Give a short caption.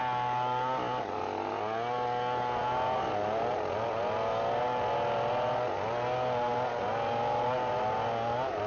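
Two Stihl two-stroke chainsaws, one of them a Stihl 381, running at full throttle while rip-cutting a large log lengthwise, their engine notes overlapping and wavering up and down in pitch under the load of the cut.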